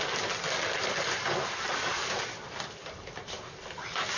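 Clear plastic bag rustling and crinkling as hands dig into it, in a few louder handfuls, the last and loudest near the end.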